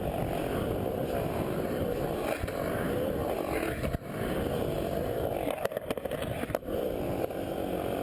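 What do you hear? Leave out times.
Skateboard wheels rolling and carving over a concrete bowl, heard close up, a steady rolling rumble that rises and dips with speed. It is broken a few times by sharp knocks from the board.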